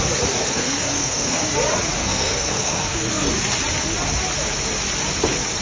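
Tatsumaki Jigoku hot-spring geyser spouting: a steady hissing rush of water and steam, with faint visitors' voices in the background.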